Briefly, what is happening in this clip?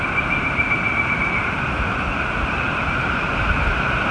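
Steady high-pitched outdoor background hiss.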